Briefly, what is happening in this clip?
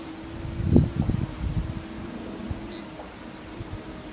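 Dragonfly KK13 GPS drone's brushless motors and propellers buzzing steadily in flight, the pitch of the whine wavering slightly as the motors adjust.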